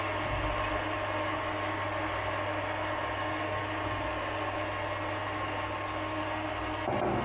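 Steady electric hum and fan whir from the induction cooktop heating the wok at medium power. A short knock and clatter sounds about six and a half seconds in.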